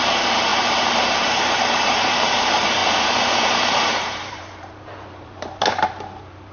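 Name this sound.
food processor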